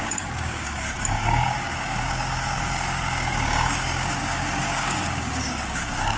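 Farm tractor's diesel engine running steadily under load while the tractor pulls a disc harrow through the soil, with small shifts in engine pitch.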